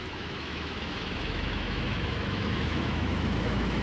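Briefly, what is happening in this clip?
Steady road traffic noise.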